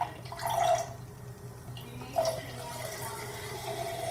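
Juice squeezed from an upturned juice box, trickling steadily into a glass partly filled with ginger ale. The trickle sets in about three seconds in, just after a short knock.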